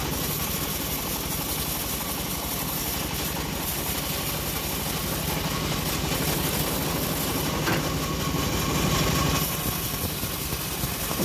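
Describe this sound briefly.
Homemade band sawmill running and ripping through an acacia log.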